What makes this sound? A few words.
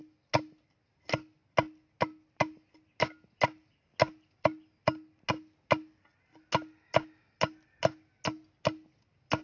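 machete chopping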